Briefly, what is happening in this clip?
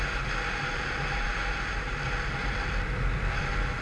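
Peugeot Vivacity 50cc scooter engine running steadily while riding, with heavy wind noise on the microphone. The scooter is derestricted through its variator and changed rollers.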